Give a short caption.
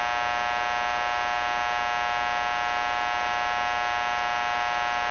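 Steady electrical buzzing hum with many even overtones, unchanging throughout.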